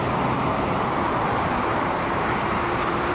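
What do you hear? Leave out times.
Boeing 747-8F's four GEnx-2B turbofans running at taxi power: a steady, even jet roar.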